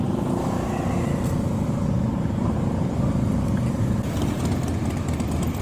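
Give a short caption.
Motorcycle engines heard from the rider's seat, mixed with wind noise on a helmet camera.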